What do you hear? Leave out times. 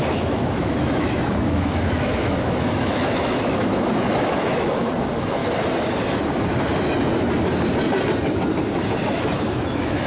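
A train passing close by, its cars rolling steadily over the rails with a clickety-clack of wheels on the track and some wheel squeal.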